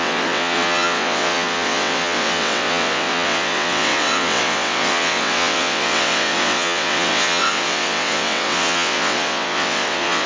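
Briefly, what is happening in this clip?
Covered hopper cars of a CSX freight train rolling past at close range: a steady rush of steel wheels on the rails, with a few faint brief high squeaks.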